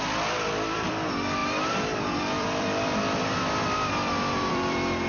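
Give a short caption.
Off-road vehicle engine revved hard.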